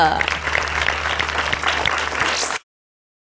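Audience applause that follows a brief spoken phrase and cuts off suddenly about two and a half seconds in.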